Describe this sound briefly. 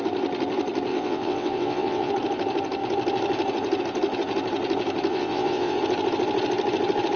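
Singer electric sewing machine running steadily at speed, stitching an overcast edge along a piece of cloth.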